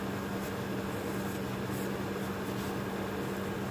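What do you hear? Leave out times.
Steady low hum over an even hiss, the constant noise of a running machine in the room, holding level throughout.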